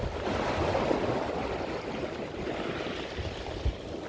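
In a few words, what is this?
ocean waves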